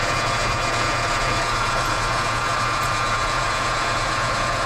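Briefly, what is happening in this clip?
A few light clicks.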